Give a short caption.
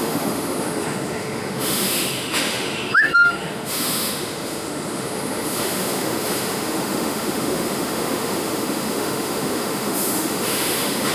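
Toilet-paper production line running: a steady mechanical hum and rush of conveyors and converting machines.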